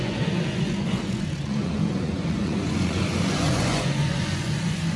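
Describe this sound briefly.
Racing go-kart engines running as karts lap a dirt oval inside a large arena.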